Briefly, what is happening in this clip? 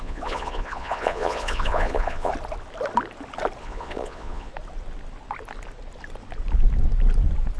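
Small lake waves splashing and lapping in irregular clusters, with gusts of wind rumbling on the microphone.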